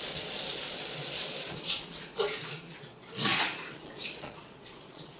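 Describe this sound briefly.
Kitchen tap running into a container as it is rinsed out.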